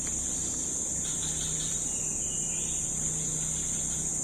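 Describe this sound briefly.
Steady, high-pitched drone of insects in swamp forest.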